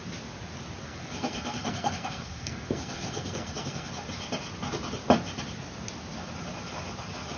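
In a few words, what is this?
coloured pencil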